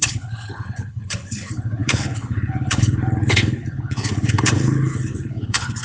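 A small engine runs with a steady, fluttering low rumble, typical of an idling motorcycle. Over it come sharp clicks and scrapes of a metal spatula against a steel crepe hotplate as a crepe is folded.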